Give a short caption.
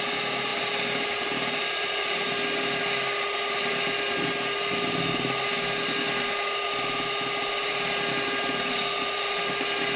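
Electric hand mixer running steadily, its beaters whipping egg whites and cream of tartar into meringue in a plastic bowl. The motor's even whine holds, with an uneven low churning as the beaters move through the bowl.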